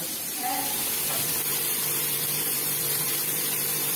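Masala-marinated prawns frying in oil in a kadhai, a steady sizzling hiss. A low steady hum comes in about a second in.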